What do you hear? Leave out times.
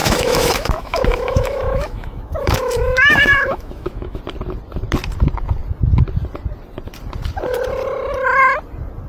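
Domestic cat meowing: four drawn-out meows.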